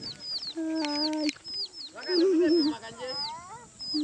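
Chickens calling: a steady run of short, high, falling peeps, about three a second, over lower drawn-out calls. One of the lower calls is held steady about a second in, and another warbles midway through.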